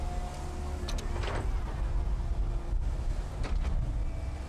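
Komatsu PC138US hydraulic excavator's diesel engine running steadily under load, with a whine from the hydraulics as the machine swings and lowers its boom. A few short knocks come about a second in and again near the four-second mark.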